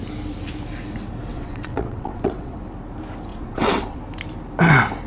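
A quiet pause in a small room: low steady room hum with a few faint clicks, then a short breathy noise about four seconds in and a brief low voiced sound falling in pitch about a second later.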